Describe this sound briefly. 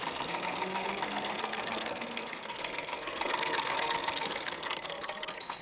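Hand-cranked Singer Model 99K sewing machine running.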